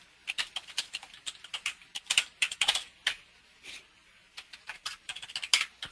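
Typing on a computer keyboard: faint, quick, irregular keystrokes, with a short pause about halfway through.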